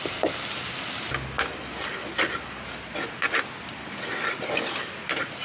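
Spices and garlic sizzling in oil in a pot, then a wooden spoon scraping and knocking against the pot in short irregular strokes as the curry paste is stirred.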